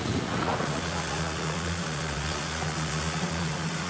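Passenger speedboat's engines running at cruising speed, a steady low drone with a rush of water and hull noise, heard from inside the cabin.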